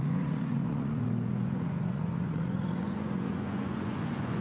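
Motor vehicle engine running close by, a low steady drone that weakens a little after the middle, over street traffic noise.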